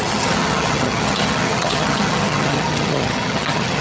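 A few light clicks and taps as an air filter and intake adapter are handled and pushed onto a Predator small engine's carburetor, over a steady low background hum.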